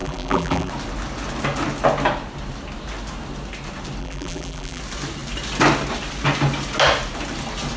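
Rats scrabbling over a wire-mesh trap lid and a wooden ramp: scattered clicks and light metallic rattles from claws and bodies on the mesh, with a louder knock and rattle near the end.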